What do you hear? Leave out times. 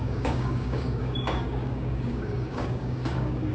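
Metal utensil knocking against a stainless-steel saucepan as food is stirred in it: about seven light, irregular clinks over a steady low hum.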